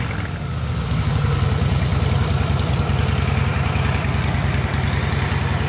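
Harley-Davidson Softail Deluxe's air-cooled 103 cubic inch Twin Cam V-twin idling steadily, heard close by its chrome mufflers.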